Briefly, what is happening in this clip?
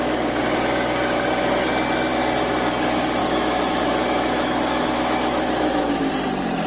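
John Deere 2025R compact tractor's three-cylinder diesel engine running.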